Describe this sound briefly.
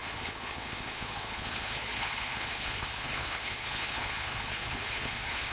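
Engine of a portable bandsaw mill running steadily.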